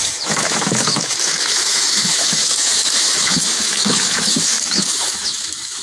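Rustling leaves and snapping twigs with irregular footsteps as someone pushes through dense undergrowth, over a steady high-pitched hiss.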